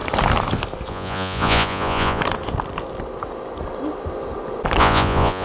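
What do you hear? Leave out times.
Clear plastic raincoat rustling and crinkling as the wearer moves and handles things, with a few sharp clicks of handling and a faint steady hum underneath.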